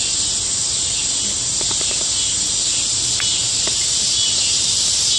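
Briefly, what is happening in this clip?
Evening chorus of crickets and other insects in woodland.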